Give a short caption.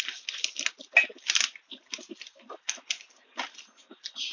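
Chewing close to the microphone: a run of irregular crunchy clicks and mouth smacks while food is eaten.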